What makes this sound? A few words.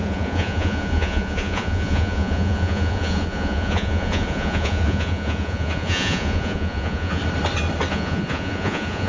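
freight train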